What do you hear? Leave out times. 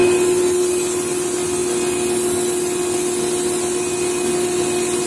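Bosch Aquatak 125 electric pressure washer running steadily: its pump motor hums under the hiss of the high-pressure jet blasting hardened moss and cement off a concrete floor.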